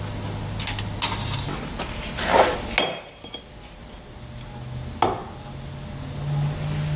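Light metallic clicks and clinks of steel tubing and tools being handled on a workbench: two clicks about half a second in, a short scrape and a sharp clink a little past two and a half seconds in, and one more clank in the second half.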